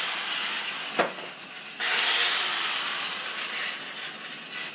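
Angle grinder cutting a 1/4-inch bolt, the abrasive disc grinding on metal with a harsh hiss. There is a sharp knock about a second in, a fresh loud spell of grinding at about two seconds, and the grinding then slowly fades.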